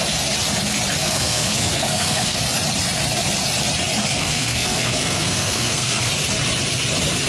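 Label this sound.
water tap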